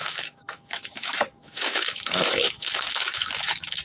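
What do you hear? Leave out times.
Foil snack bag crinkling and crackling in the hands in irregular bursts as it is handled.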